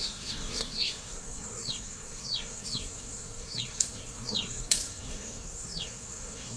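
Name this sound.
insects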